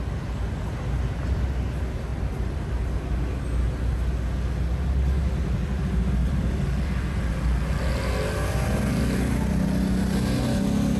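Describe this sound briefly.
City street traffic: motor vehicles passing with a steady low engine rumble.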